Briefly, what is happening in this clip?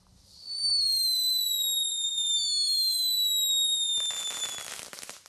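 Category 1 Knetterking ground firework going off.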